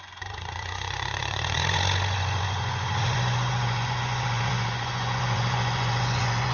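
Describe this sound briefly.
Steyr 8073 tractor's diesel engine running steadily while pulling a plough through the field.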